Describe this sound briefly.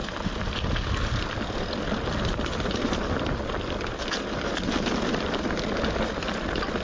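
Mountain bike rolling along a leaf-covered dirt trail: tyres crackling over the ground with a steady rattle of small knocks from the bike, under a constant low rumble of wind on the microphone.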